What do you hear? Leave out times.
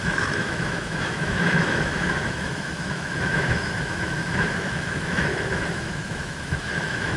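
Steady outdoor wind and sea noise over shallow water, with a constant thin high whine running through it and a few faint taps.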